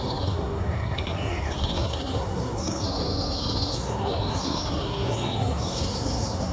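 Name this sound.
bird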